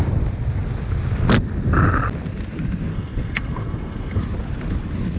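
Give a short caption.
Wind rushing over an action camera's microphone on a mountain bike riding a dirt trail, with the low rumble and rattle of the ride underneath.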